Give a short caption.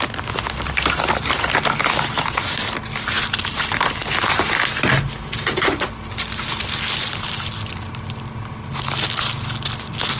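Plastic mailer and bubble-wrap packaging crinkling and rustling as it is handled and opened, in irregular bursts with brief pauses and a few sharper crackles.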